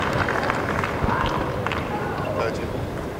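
Tennis crowd murmuring between points, the noise slowly dying down, with a few faint taps.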